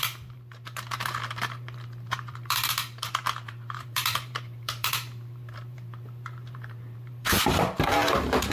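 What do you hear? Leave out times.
Sharp plastic clicks and rattles as a spinning Beyblade top is snatched from its plastic stadium and fitted onto a launcher.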